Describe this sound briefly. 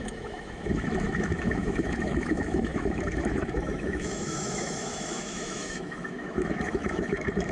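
Scuba diver breathing through a regulator underwater.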